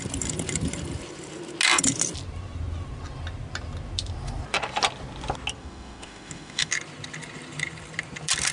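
Metal clinks and clatter of hand tools and a drilled aluminium block being handled at a steel bench vise. There is a sharp clatter about one and a half seconds in and another near the end, with a few lighter ticks between.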